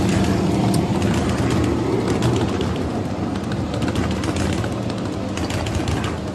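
Ride-on scale model train rolling past on its track: a steady low rumble and hum with a run of wheel clicks, fading a little toward the end.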